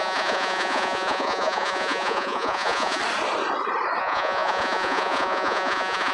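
Freight cars of a manifest train rolling past at close range: a steady, loud rush of steel wheels running on the rails.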